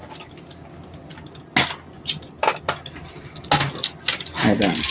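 Handling sounds of a BB storage bag and a plastic high-capacity airsoft magazine being picked up and readied for refilling: a few separate sharp clicks and knocks, about a second apart.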